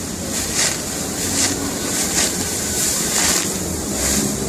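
Ripe rice stalks being cut and gathered by hand: about six crisp rustling swishes, roughly one a second, as the dry stalks are cut.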